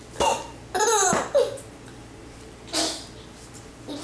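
A toddler laughing in short, high-pitched bursts: a few quick giggles in the first half, then a fainter one about three seconds in.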